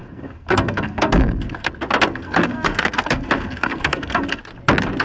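Hailstones pelting a truck's windshield and body, heard from inside the cab: a dense, irregular clatter of sharp hits. It picks up about half a second in and grows heavier near the end.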